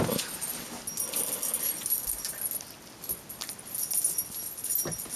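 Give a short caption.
Small metal pieces jingling and rattling on and off.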